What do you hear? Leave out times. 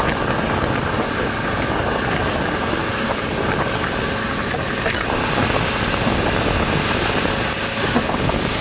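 Motorboat under way at speed: its outboard motor running, water rushing and churning in the wake, and wind buffeting the microphone.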